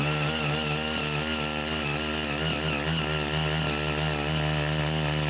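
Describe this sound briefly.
Ching Yee CY80 mini cultivator's 5 HP engine running steadily under load while its rotary tines till hard red laterite soil, the engine note wavering slightly as the tines bite.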